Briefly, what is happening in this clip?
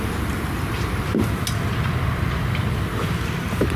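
Steady low outdoor rumble, broken by a few sharp clicks and knocks.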